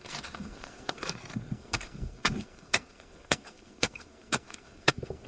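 Repeated sharp strikes of a hand tool against stone and soil, settling into about two strikes a second.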